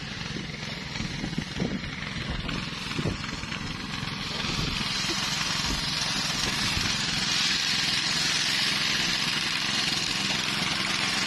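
Small engine-driven rice thresher running steadily under load, a dense low engine drone with a brighter rushing hiss added from about seven and a half seconds in while rice bundles are fed into it.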